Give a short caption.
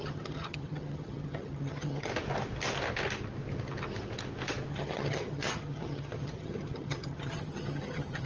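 Plastic clicks and clacks of a working LEGO Barrett M82A1 model rifle's mechanism as it is handled, with scattered sharp snaps.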